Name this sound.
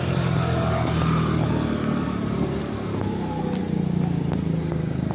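motor scooter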